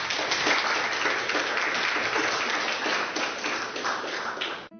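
Audience applauding. About four and a half seconds in it cuts off abruptly to a guitar chord that rings on and fades.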